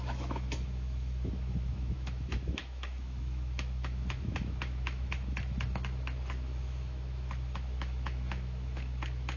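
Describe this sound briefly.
Farrier's hammer tapping nails on a horse's shod hoof resting on a hoof stand.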